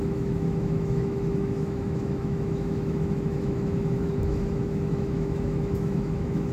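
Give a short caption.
Airliner cabin noise while taxiing: the jet engines run at a steady idle, giving a constant hum over a low rumble.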